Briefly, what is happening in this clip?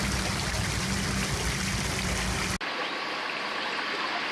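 Water running and splashing around a floating granite sphere fountain, a steady rushing water sound.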